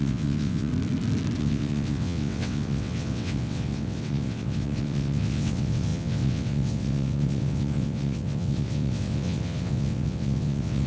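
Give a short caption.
Wood fire burning in a stove: a steady low rumble of flame with scattered sharp crackles and pops.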